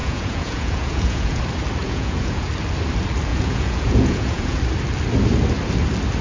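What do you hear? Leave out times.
Steady rain falling, with rolling thunder.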